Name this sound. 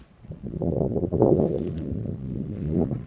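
footsteps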